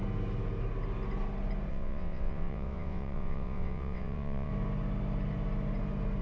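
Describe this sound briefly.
Case IH 290 tractor engine running steadily under load while pulling a harrow, heard from inside the cab as a kind-of-loud, even low drone.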